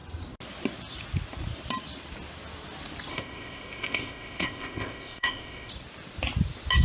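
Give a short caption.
Metal fork and wire potato masher clinking and scraping against a glass bowl as boiled potatoes are mashed and mixed with shredded chicken.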